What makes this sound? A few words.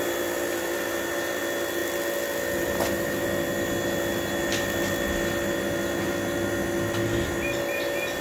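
hum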